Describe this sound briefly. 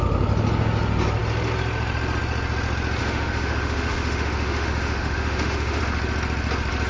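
Wood-Mizer LT40 portable sawmill's engine running steadily.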